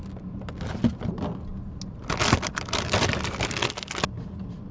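Plastic food packaging crinkling and rustling as ingredient packets are handled and pulled from a meal-kit tray, with light scattered clicks at first and the loudest crinkling for about two seconds in the middle.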